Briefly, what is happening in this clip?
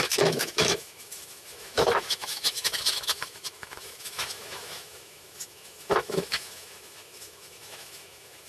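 Scattered clicks and knocks of small wooden and plastic clamp parts being handled and set down on a wooden tabletop.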